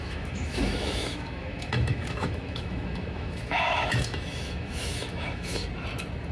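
Close-up eating sounds: fingers pulling apart a crisp fried fish on a plate and chewing, in scattered rubs and clicks. About four seconds in comes a louder short breathy burst from the open mouth, ending in a sharp click.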